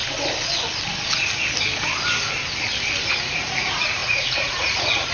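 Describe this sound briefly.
Chickens in the yard: many short, high, falling chirps throughout.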